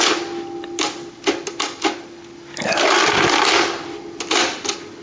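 Precisa 102-1 mechanical adding machine cycled by its hand crank: two clattering runs of the mechanism and printing heads about three seconds apart, with lighter clicks between them.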